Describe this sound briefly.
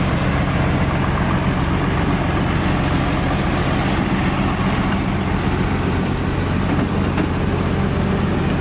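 Heavy diesel engines of a CAT 320D excavator and a self-loader truck running steadily while the excavator crawls down the truck's tilted steel bed.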